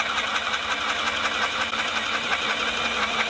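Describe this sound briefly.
Milwaukee M18 Fuel cordless hammer drill on low speed, driving a 2-inch bit down into a green ash log: the motor runs under heavy load, steady and loud, with a fast, even chatter of the bit cutting the wood.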